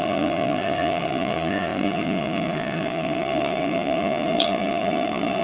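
Sewing machine running steadily as it stitches through cloth, with one short sharp click near the end.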